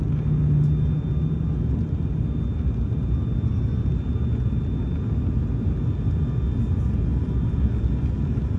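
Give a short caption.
Cabin drone of an ATR 72-600 in flight: the steady low rumble and hum of its twin Pratt & Whitney Canada PW127-series turboprop engines and propellers, heard from inside the passenger cabin.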